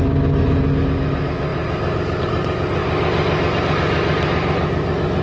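Heavy equipment's diesel engine running steadily at low revs. The engine note shifts and becomes hissier about one and a half seconds in.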